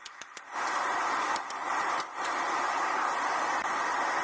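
A hand hammer striking red-hot steel on an anvil in quick blows, about seven a second, stops less than a second in. A steady, loud rushing noise from the homemade forge then takes over as the steel goes back in to heat.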